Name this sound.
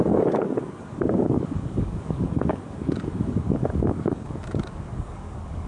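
wind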